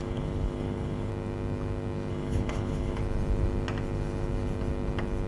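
Chalk writing on a blackboard: a few faint, scattered taps and scratches of chalk strokes, the sharpest near the end, over a steady faint hum.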